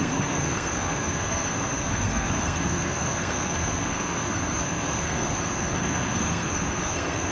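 Night insects chirring in a steady, high-pitched chorus over a faint, even hiss, with no thunder.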